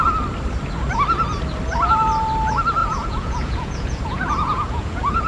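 A series of wavering, warbling animal calls, repeated in several short groups, with faint high chirps from birds above them.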